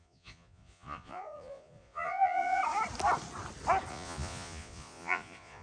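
Hunting dogs yelping and barking in short bursts, some yelps sliding in pitch. From about one and a half seconds in there is a steady rustle of brush and grass, from someone pushing fast through the vegetation.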